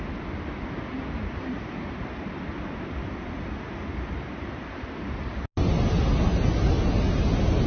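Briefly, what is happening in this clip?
Steady rushing of a muddy waterfall in heavy flood.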